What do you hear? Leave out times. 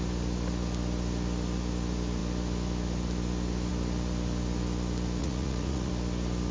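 Steady electrical hum with a stack of evenly spaced overtones under a constant hiss, with no other sound. This is mains hum and line noise on an otherwise empty audio track.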